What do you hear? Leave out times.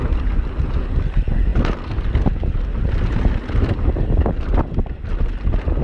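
Loud wind buffeting on a GoPro's microphone as a mountain bike rides a dirt trail. Tyre noise runs underneath, with frequent knocks and rattles from the bike over rough ground.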